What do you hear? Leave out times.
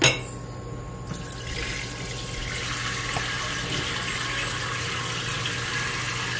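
Water running in a steady stream, as from a tap into a sink.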